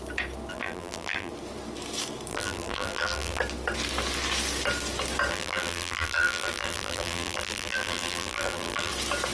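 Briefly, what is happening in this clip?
Garlic sizzling in hot oil in a pot, with a utensil clicking against the pot again and again as it is stirred.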